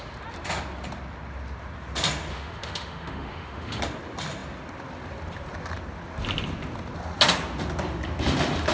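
Skateboard wheels rolling over concrete with a steady low rumble, broken by sharp clacks of boards striking the ground and ramps. The loudest clack comes near seven and a half seconds in, with a quick run of several more just after.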